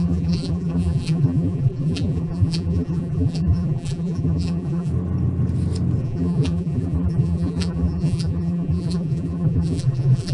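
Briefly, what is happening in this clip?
A carving knife taking paring cuts in basswood: many short, crisp slicing clicks at an uneven pace. A steady low hum runs underneath.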